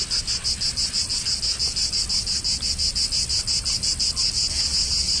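Cricket chirping in a fast, even pulse, about seven high-pitched chirps a second.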